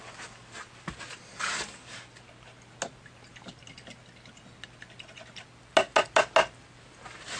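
Four quick, sharp knocks in a row about five and a half seconds in, with soft rustling and small scattered clicks around them.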